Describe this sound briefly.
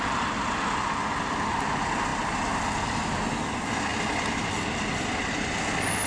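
Diesel engine of a new Volvo FL fire engine running as it drives out of the station bay.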